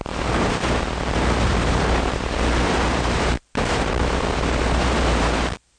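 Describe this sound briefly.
Loud steady rushing noise with faint humming tones that shift in pitch: wind and motor noise picked up by the onboard FPV camera on a UMX Radian electric glider in flight, heard through the analog video link.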